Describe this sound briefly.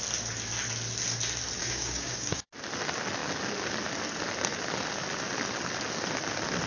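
Steady monsoon rain falling, a constant hiss of rainfall with scattered drops.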